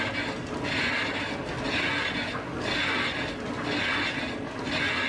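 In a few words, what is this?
metal lathe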